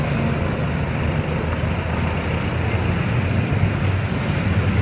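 Coach bus engine running steadily with a low hum.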